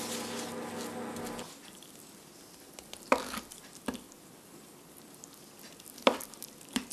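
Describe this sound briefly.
Paper towel crinkling as a block of firm tofu is wrapped and pressed, over a steady hum.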